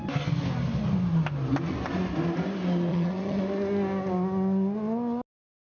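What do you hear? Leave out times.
Super 2000 rally cars' four-cylinder engines revving hard at high rpm, the pitch climbing and dropping with gear changes as cars pass by at speed, in several separate passes one after another.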